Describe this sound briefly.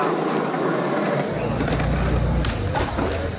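Skateboards rolling on a concrete skatepark, with sharp clacks of boards and wheels hitting the concrete scattered throughout. People talk in the background.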